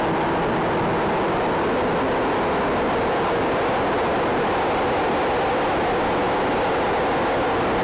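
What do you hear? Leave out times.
Steady rush of airflow mixed with the drone of the electric motors and propellers of a Parkzone Mosquito RC model plane in flight, picked up by its onboard cockpit camera. The noise holds at one level throughout.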